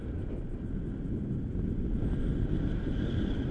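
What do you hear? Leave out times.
Wind rushing over an action camera's microphone in paraglider flight: a steady low rumble that swells and eases a little.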